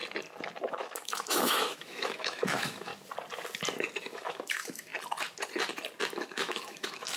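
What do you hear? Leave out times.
Close-up eating sounds of Chapagetti black bean noodles with spicy kimchi: wet chewing and crunching of kimchi.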